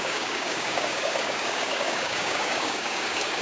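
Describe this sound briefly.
Steady, even hiss of heavy rain falling, with faint scattered drip ticks.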